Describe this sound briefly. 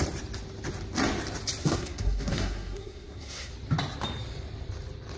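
Foam-insulated cover of a wall-mounted heating pump unit being lifted off its metal casing.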